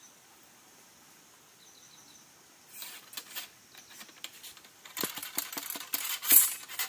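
Light metallic clicks and clinks from handling a muzzle-loading gun and its metal ramrod, starting about two and a half seconds in and turning into a quick rattle of clicks and scraping near the end.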